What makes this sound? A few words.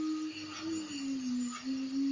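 humming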